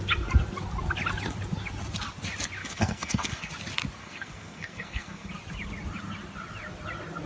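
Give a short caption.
Birds chirping outdoors, many short calls, with chickens among the birds present.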